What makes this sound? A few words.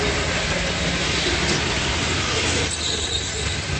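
traffic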